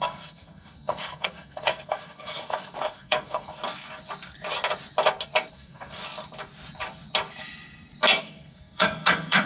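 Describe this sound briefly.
Metal clicks and clinks of a hand wrench working on steel hydraulic fittings at a tractor loader's control valve.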